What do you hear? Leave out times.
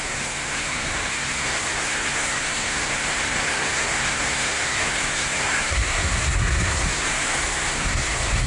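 Steady, even outdoor hiss.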